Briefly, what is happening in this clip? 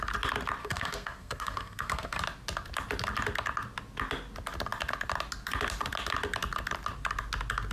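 Fast, continuous typing on a 65% mechanical keyboard fitted with KK Light Wave V2 linear switches lubed with 106 oil, with an aluminium plate and ABS keycaps; it makes a steady stream of key clacks.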